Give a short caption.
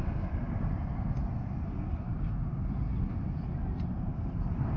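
Steady low rumble of outdoor background noise, with a brief hiss early on and a few faint clicks.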